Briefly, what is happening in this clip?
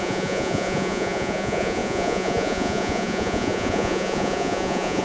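Toei 6300 series subway train arriving, with wheel-on-rail rumble and the whine of its Mitsubishi GTO-VVVF inverter and induction traction motors as it slows.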